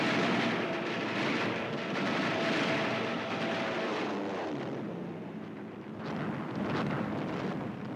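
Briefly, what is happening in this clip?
Propeller warplane engine noise, a dense drone that swells and ebbs.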